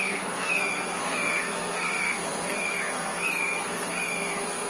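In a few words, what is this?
hawk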